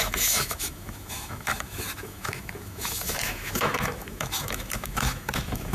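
Handling noise as a mini HDMI cable is plugged into the side port of a Nikon D3300 camera: scattered light clicks and plastic scrapes, the sharpest clicks in the second half.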